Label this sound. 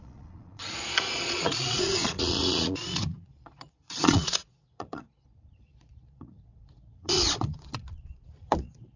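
drill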